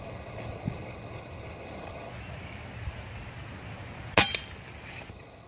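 A Semar Neo air rifle fires once about four seconds in: a single sharp crack, followed a moment later by a fainter click. A high-pitched pulsing trill runs steadily in the background.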